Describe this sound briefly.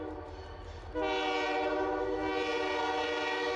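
Diesel locomotive's multi-note air horn sounding long blasts for a grade crossing.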